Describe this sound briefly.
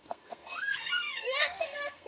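Young children squealing, shrieking and laughing at play, with high, rising and falling squeals throughout.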